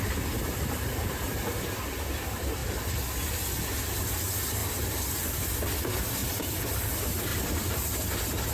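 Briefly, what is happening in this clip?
Steam-hauled passenger train of locomotive C17 974 running along the track, heard from an open coach verandah: a steady rumble of wheels on rails with clickety-clack.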